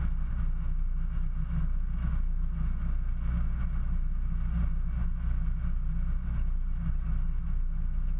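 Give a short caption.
A 4x4's engine running steadily at low revs as the vehicle crawls slowly through snow, heard from a camera mounted on its hood.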